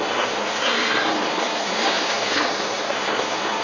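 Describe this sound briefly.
Steady splashing of a fountain jet falling into its basin.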